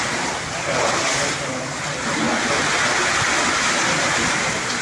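Sea waves washing against rocks, swelling briefly about a second in and again more strongly through the second half.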